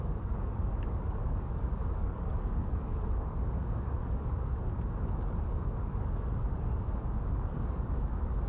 langenfeld, further moor, kleine gewässer
das rauschen der naheliegenden autobahn
feines plätschern kleiner gewässer im moor
am frühen abend
soundmap nrw/ sound in public spaces - social ambiences - in & outdoor nearfield recordings